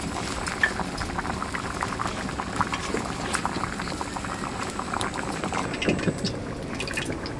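Potato curry simmering in a wok, bubbling softly with many small irregular pops.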